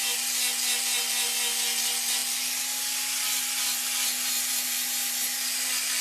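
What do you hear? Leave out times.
Hand-held electric angle grinder with a sanding disc running continuously, a steady motor whine over the hiss of the abrasive, as it sands the wooden machete handle.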